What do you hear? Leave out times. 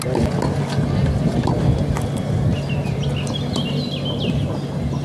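Tennis rackets striking the ball in a practice rally: about seven sharp pocks at uneven intervals.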